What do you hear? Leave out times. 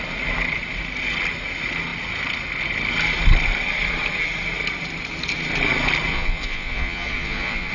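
Wind and handling noise on a helmet-mounted camera's microphone.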